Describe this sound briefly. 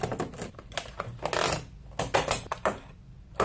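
Stiff white plastic insulating sheet crackling and clicking as it is peeled off and lifted from a battery pack. A dense flurry of crackles comes first.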